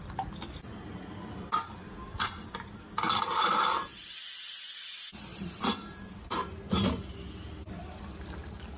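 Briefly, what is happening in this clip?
Water poured in several short spells, with pots and utensils clinking and knocking in between.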